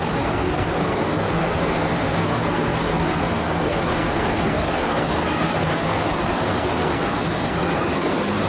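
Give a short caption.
Fine water spray hissing and pattering steadily onto a fence rail and garden plants, with a constant high-pitched hiss on top.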